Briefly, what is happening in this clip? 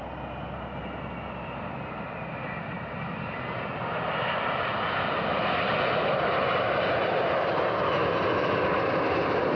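Airbus A380-861's four Engine Alliance GP7200 turbofans at approach power as the airliner passes low on final approach.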